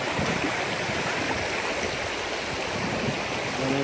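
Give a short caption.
Shallow rocky stream running over stones, a steady rush of water.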